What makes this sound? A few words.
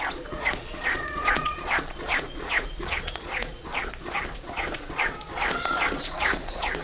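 spoon stirring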